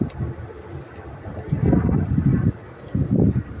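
Wind buffeting the microphone in gusts, one about two seconds in and another shorter one near the end, with a single sharp click just after the start.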